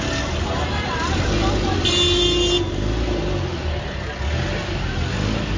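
Busy street traffic: engines of motor tricycles and other vehicles running in slow traffic. A short horn toot lasting under a second sounds about two seconds in.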